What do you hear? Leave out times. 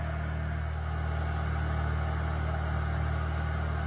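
Honeybee colony buzzing steadily around its comb inside a wall cavity, over a steady low drone.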